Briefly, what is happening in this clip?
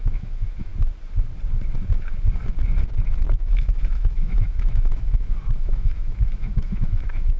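Mountain bike rattling and jolting over a rough, rocky dirt trail, with constant irregular knocks and clatter from the frame and parts. A heavy low rumble of wind buffets the camera microphone.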